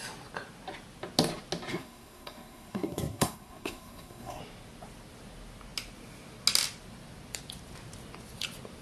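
Scattered light clicks and taps of metal as the display unit's metal frame and board stack are handled with a screwdriver, a few sharper clicks among softer ones.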